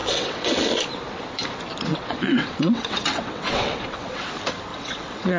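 Rice noodles being slurped from bowls of noodle soup, in several short noisy slurps, the loudest about half a second in, with a couple of brief murmured voice sounds between them.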